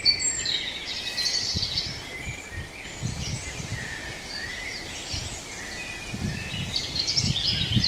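Songbirds chirping and whistling in quick, scattered calls, busiest near the start and again near the end, over faint outdoor hiss with a few soft low rumbles.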